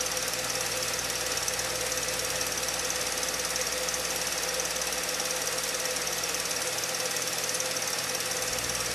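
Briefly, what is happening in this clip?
Steady mechanical running noise with a constant hum and hiss.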